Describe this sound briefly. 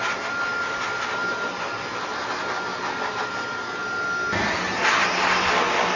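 High-velocity dog dryer blowing air through its hose and nozzle, a steady rush of air with a thin whine.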